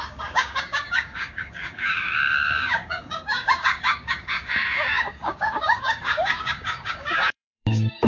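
A person laughing hard, with rapid repeated catches of breath and shrill stretches, cutting off abruptly near the end.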